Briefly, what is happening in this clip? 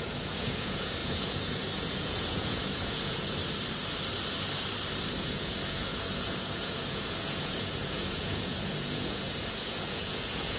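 The Allison turboprop engines of a Convair 580 running, a steady high turbine whine over the churn of the propellers, as the aircraft begins to taxi and turn.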